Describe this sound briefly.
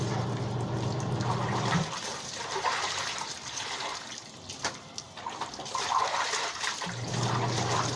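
Clothes being hand-washed in a basin of soapy water: sloshing, squeezing and splashing, with water trickling back into the tub.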